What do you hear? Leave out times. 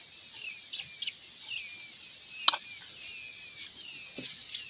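Newly hatched peachicks (peahen chicks) peeping over and over.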